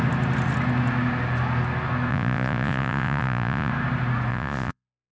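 Steady low motor hum over outdoor background noise, cutting off suddenly about four and a half seconds in.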